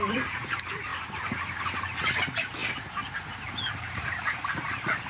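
A large flock of 35-day-old broiler chickens clucking and calling over one another, many short calls at once, over a steady low hum.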